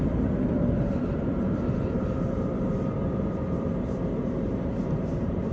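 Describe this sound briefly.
A moving car heard from inside the cabin: steady engine and tyre road noise.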